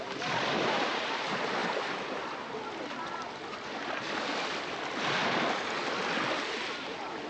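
Small sea waves washing up on a beach, surging twice: about half a second in and again about four and a half seconds in. Faint voices of people in the background.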